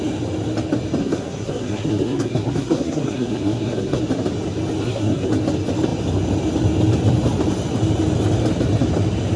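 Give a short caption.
Freight train of autorack and tank cars rolling past: a steady loud rumble of steel wheels on the rails, with a steady hum running underneath.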